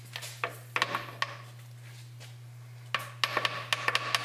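Small hammer tapping the drive shaft of a 2003 GMC Envoy XL back into place at the rear differential, metal on metal. A few light taps come in the first second or so, then a quicker run of ringing taps from about three seconds in, over a steady low hum.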